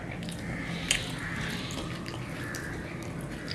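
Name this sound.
crow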